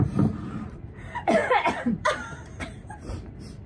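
Women laughing in a few short bursts.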